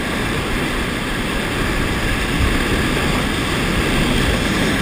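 Whitewater rapids rushing around an inflatable raft: a steady hiss of churning water that grows slightly louder near the end.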